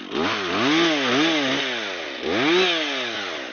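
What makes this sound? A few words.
chainsaw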